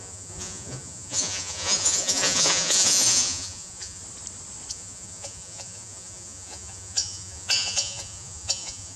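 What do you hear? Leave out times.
Screwdriver tip working at a steel circlip inside a CAV rotary injection pump housing to prise it from its groove.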